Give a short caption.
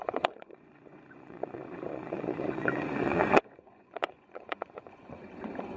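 Water noise picked up by a camera underwater: steady sloshing and gurgling, with a few faint clicks.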